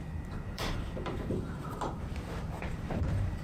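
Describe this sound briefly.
Irregular clicks, taps and small knocks of a wiring harness and its plastic clips and connectors being worked loose by hand and pulled off a Jeep Wrangler's windshield frame.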